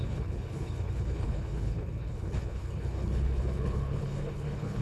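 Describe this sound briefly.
Volvo B7TL double-decker bus under way, heard from inside on the upper deck: its six-cylinder diesel engine and ZF Ecomat automatic gearbox running over a heavy low rumble.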